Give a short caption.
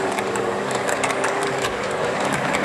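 OO gauge Oxford Rail GER N7 tank locomotive running on model track with its coaches: a steady electric motor whir with many small clicks of wheels over rail joints.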